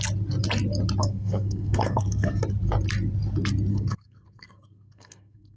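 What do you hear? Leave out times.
Close-up chewing of boiled mutton eaten by hand: a steady run of wet smacks and clicks of the mouth.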